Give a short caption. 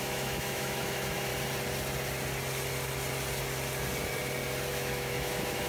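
Outboard motor of a small boat running steadily while under way, holding one constant pitch.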